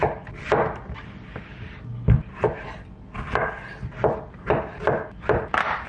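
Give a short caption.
Chef's knife chopping vegetables on a wooden butcher-block board.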